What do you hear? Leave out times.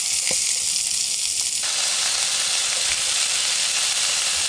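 Fish fillets, which look like salmon, sizzling on foil in a frying pan over a portable gas cassette stove, a steady frying hiss with occasional light clicks. The hiss changes abruptly several times.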